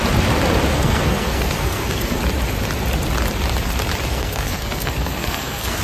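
Heavy rain pouring down on a street, with a low rumble underneath; loudest at the start and easing gradually.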